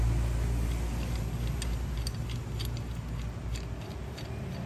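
Steady low rumble of road traffic, with a few faint, light clicks scattered through it.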